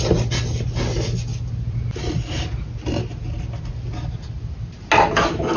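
3D-printed plastic body panels rubbing and knocking lightly as they are handled and fitted together, with two louder short scrapes near the end.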